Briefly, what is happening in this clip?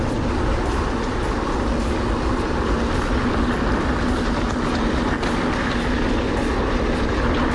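Norco Fluid full-suspension mountain bike rolling along a dirt trail, heard from the handlebars.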